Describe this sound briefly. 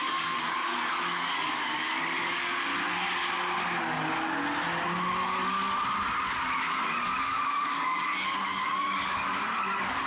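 Drift cars sliding on track: tyres squealing continuously as the engines rev up and down over and over.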